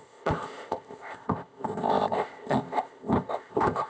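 Tailor's scissors cutting through layers of cotton fabric on a wooden table, a run of scraping snips that come quicker in the second half.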